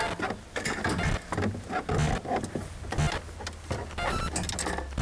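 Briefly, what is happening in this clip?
Fishing rods and reels being handled and packed into a car boot: irregular clicks, knocks and rattles as the rod blanks and reels bump against each other and the boot, over a low steady hum.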